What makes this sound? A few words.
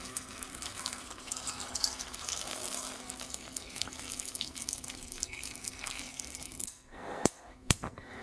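pouring water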